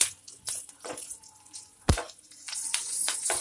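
Green chillies and mustard seeds sizzling and crackling in hot oil in a frying pan as a spatula stirs them, with one sharp knock of the spatula on the pan about one and a half seconds in.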